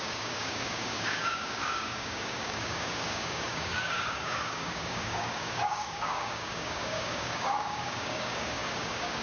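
Dogs barking and yelping in shelter kennels: short, scattered barks over a steady rushing background noise.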